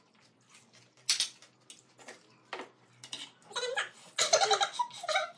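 Metal spoons clinking and scraping on ceramic plates during a meal, with a sharp clink about one and a half seconds in. Brief talk breaks in during the second half.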